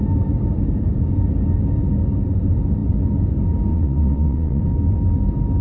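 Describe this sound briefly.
Airbus A320neo's turbofan engines heard from a cabin seat over the wing, spooling up to takeoff thrust for the takeoff roll.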